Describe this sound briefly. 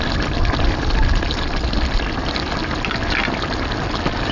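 A big pot of liquid curry bubbling while red ants are stirred into it with a metal ladle.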